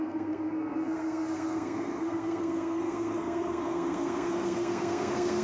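PKP Intercity EP07 electric locomotive pulling away and running past close by. It gives a steady motor hum that rises slightly in pitch and grows louder as it gathers speed, over the rumble of the train on the rails.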